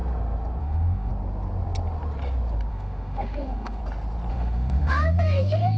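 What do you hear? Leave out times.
BMW M Roadster's straight-six engine under way with the roof down.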